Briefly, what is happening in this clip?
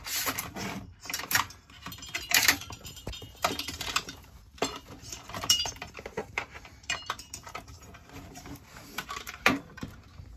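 Metal clatter from handling an RV power converter and its sheet-metal housing: scattered clicks, knocks and rattles as the unit and a metal panel are pulled out and moved.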